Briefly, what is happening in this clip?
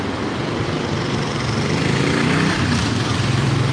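Street traffic with a motor vehicle passing close by.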